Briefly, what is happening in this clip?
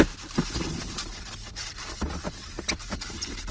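Hands handling small metal and plastic headlight projector parts on a tabletop.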